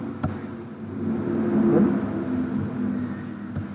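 A motor vehicle's engine running, growing louder toward the middle and fading again, with two faint clicks, one near the start and one near the end.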